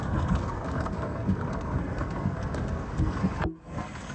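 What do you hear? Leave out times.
Thunderstorm.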